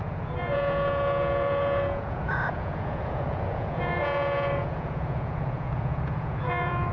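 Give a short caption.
Florida East Coast diesel freight locomotive sounding its multi-chime air horn for a road crossing.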